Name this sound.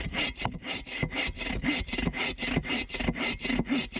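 saw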